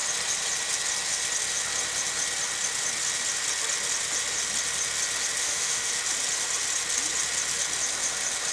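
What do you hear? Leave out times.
Homemade belt-driven lathe running steadily while turning a steel workpiece: a constant machine hum with a thin high whine.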